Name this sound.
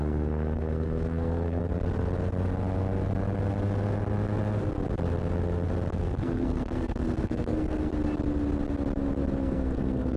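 motorcycle engine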